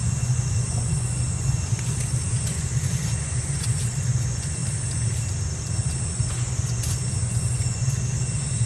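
Outdoor ambience of an insect chorus: a high, shrill drone that slowly swells and fades every second or two, over a steady low rumble.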